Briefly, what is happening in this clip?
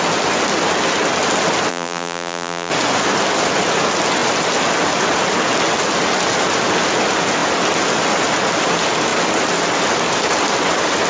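Heavy rain falling steadily on a roof: an even, unbroken hiss with no thunder.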